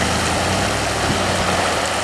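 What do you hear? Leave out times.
SUV fording a shallow creek: water rushing and splashing around its wheels.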